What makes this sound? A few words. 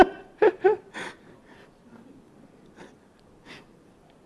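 laughter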